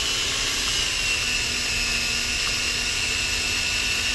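Power drill running at steady speed with its bit in a shallow blind pin hole in an AR-15 flash hider, a light cleanup pass with little downward pressure to clear chips from the hole. A steady high whine sits over the motor noise, and the drill cuts off suddenly.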